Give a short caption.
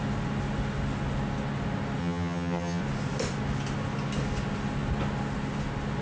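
Steady hum of kitchen equipment.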